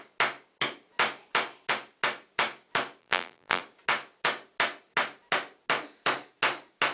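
Small hammer head of an Eddie Bauer multi-tool tapping a little pin into a wooden board: a quick, even run of sharp knocks, about three a second.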